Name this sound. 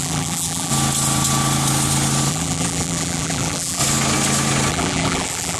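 engine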